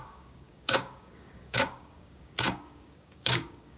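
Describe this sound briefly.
Slime being kneaded and poked by hand.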